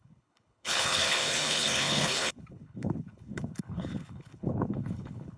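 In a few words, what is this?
reciprocating saw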